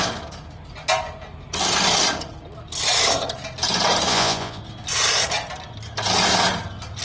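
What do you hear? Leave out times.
Hand-pulled chain hoist on a steel log-truck gantry.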